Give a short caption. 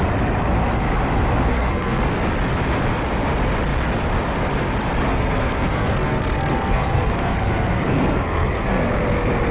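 RC airplane in flight heard from its onboard camera: a loud, steady rush of airflow over the camera with a faint motor whine that drifts slowly in pitch.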